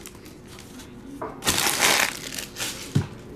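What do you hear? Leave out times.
Foil trading card pack wrappers crinkling and tearing as packs are ripped open by hand, in several rustling bursts.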